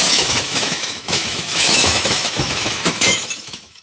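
A crash with breaking glass: a sudden loud smash, then clattering and tinkling pieces that go on for about three seconds and die away near the end.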